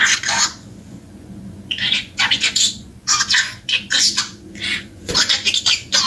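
Small pet talking bird chattering mimicked words in a fast, scratchy, high-pitched run of short bursts, with a brief pause about half a second in.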